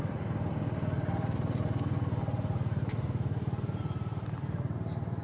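An engine running, a low pulsing rumble that swells about one and a half seconds in and eases off, with a single sharp click a little after the middle.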